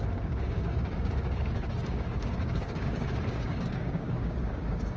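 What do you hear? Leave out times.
Automatic car wash working over the car, heard from inside the cabin: a steady, loud wash of water spray and cloth brushes scrubbing the roof and windows.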